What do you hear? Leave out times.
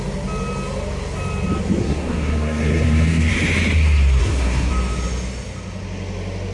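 Diesel engines of a Liebherr wheeled excavator and a Mecalac backhoe loader running steadily while digging, with a reversing alarm beeping in two spells.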